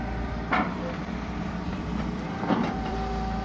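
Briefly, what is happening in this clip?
Hitachi EX120 long-arm excavator at work.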